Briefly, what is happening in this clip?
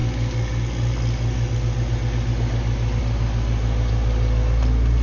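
Diesel engine of a Sumitomo SH long-reach excavator running steadily as it works.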